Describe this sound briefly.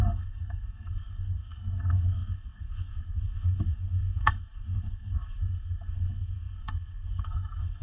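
Steady low rumble of wind and handling noise on a speargun-mounted camera, with footsteps brushing through tall grass and several sharp clicks.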